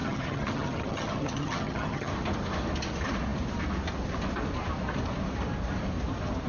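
Steady low rumble of a crowded London Underground escalator running, with scattered light clicks and knocks from the moving steps and the people on them.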